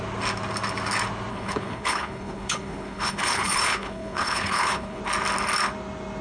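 3D-printed PLA crankshaft, connecting rods and pistons in a model engine block turned by hand: a run of short plastic rattling and rubbing sounds, with one sharp click about midway. A faint steady hum sits underneath.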